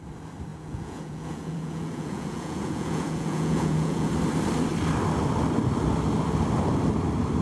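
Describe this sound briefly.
Flyboard running: a jet ski's engine pumping water up the hose, with a steady low hum and the rush of the water jets blasting from the board's nozzles onto the water.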